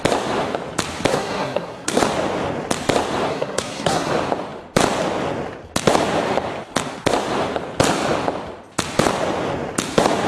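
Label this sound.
fireworks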